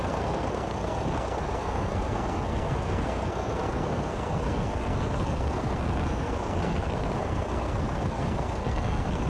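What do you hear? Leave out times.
Great Lakes biplane's piston engine and propeller running steadily, heard loud from a camera mounted on the airframe.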